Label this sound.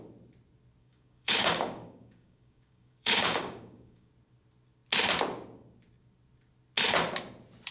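airsoft gun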